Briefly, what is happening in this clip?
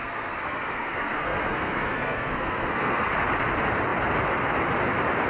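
Small waves breaking and washing in over a rocky shore.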